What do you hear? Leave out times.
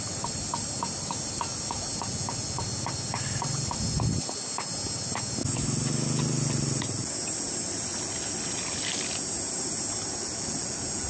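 Steady, high-pitched drone of insects.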